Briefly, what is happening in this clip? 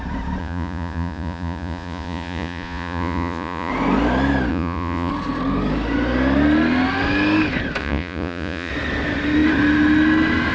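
Honda Hornet 900's inline-four engine running steadily.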